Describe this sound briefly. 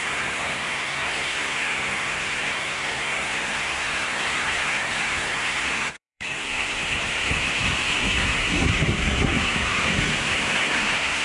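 Steady rush of a small waterfall and rapids pouring over rock ledges.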